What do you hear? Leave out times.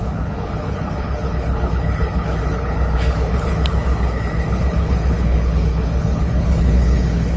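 Approaching diesel locomotive: a steady low engine rumble that grows slowly louder as the train comes closer.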